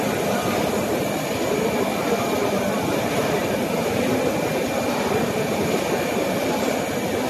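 Steady din of packaging machines running on an exhibition floor, mixed with the hall's general background noise, with a faint high steady whine.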